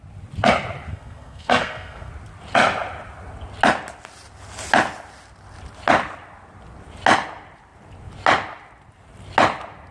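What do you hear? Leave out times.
Hammer blows driving felling wedges into the back cut of a large poplar to tip it over.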